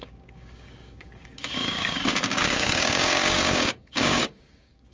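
Power tool running on a bolt with a rapid hammering rattle, in a burst of about two seconds starting near the middle, then a second short burst.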